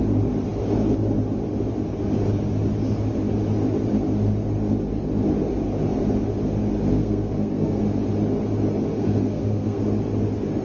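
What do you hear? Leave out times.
De Havilland Canada Dash 8-300's Pratt & Whitney Canada PW123 turboprop engines and propellers running steadily, heard from inside the cabin as a loud, even low hum with a strong steady tone.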